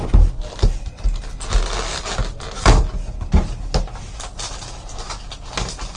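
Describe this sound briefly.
Handling of a cardboard trading-card hobby box on a table: a few sharp knocks.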